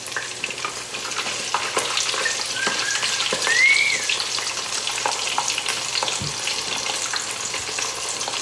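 Hot oil sizzling steadily with many small crackles as a Hot Cheetos-crusted hamburger patty deep-fries with onions and bell peppers. A brief rising high tone sounds about three and a half seconds in.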